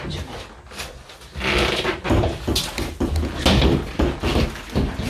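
Rustling and scattered knocks of household objects being handled and set down, with one louder knock about two-thirds of the way through.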